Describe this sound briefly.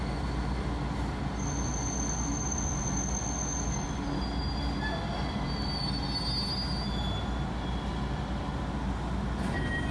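Commuter train slowing into a station, heard from inside the carriage.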